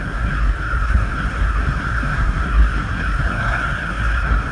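Steady wind rush over the camera microphone in paraglider flight: a continuous low rumble with a band of hiss above it.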